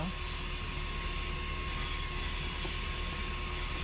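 Public self-service car vacuum running at full suction, a steady loud rush of air with a constant motor whine.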